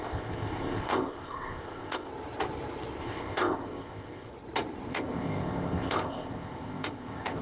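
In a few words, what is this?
metal tools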